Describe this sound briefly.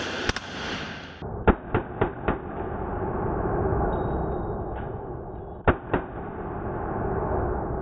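Fully automatic M4 carbine firing 5.56 rounds in a reverberant indoor range, with shots cracking in quick succession.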